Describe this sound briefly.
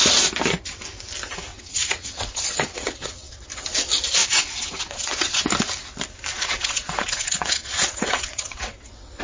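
Trading cards handled, with light scattered clicks.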